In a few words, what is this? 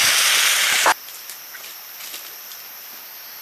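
steam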